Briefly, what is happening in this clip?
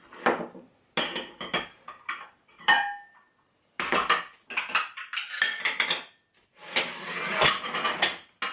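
Glass dishes and bowls clinking and knocking as they are handled and set down among other glassware on a wooden table.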